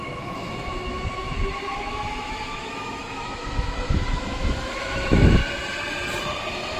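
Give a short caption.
Adelaide Metro 4000-class electric train pulling away from a station: its traction motors whine in several tones that climb steadily in pitch as it gathers speed.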